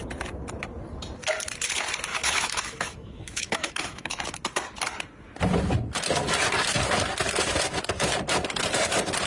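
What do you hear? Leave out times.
Plastic snack packets crinkling and rustling as they are handled and packed into storage boxes and drawers, with irregular small clicks and knocks of the plastic bins.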